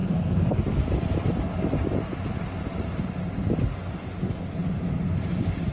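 Rice combine harvester's engine running steadily as it cuts the crop, a low drone, with wind buffeting the microphone.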